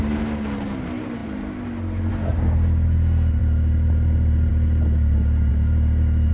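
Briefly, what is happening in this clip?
An off-road vehicle's engine running as it drives down a rocky dirt trail.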